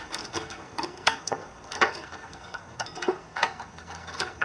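Irregular sharp metal clicks and clinks as the loose parts of a 42RH transmission accumulator are worked out of the transmission case by hand, its snap ring already off.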